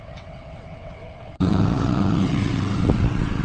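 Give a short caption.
A motor vehicle's engine running steadily.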